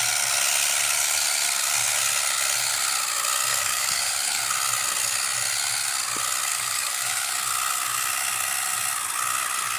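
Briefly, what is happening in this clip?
Small electric motor and gearbox of a homemade model tractor whining steadily as it drives under load, dragging a miniature disc harrow through sand.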